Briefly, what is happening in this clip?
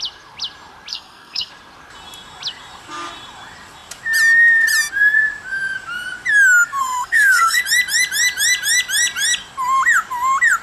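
Black-throated laughingthrush singing.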